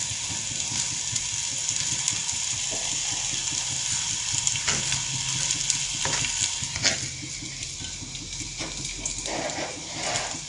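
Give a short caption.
Oil sizzling in a non-stick frying pan as pieces of methi muthiya dough (fenugreek, gram and rice flour) are laid in one by one to shallow-fry.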